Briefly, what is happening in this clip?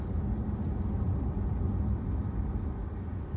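BMW car driving, heard from inside the cabin: a steady low rumble of engine and road noise.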